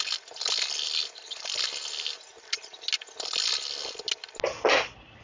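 Fabric and a zip being handled on a sewing-machine bed: rustling with sharp clicks, followed near the end by a short thump.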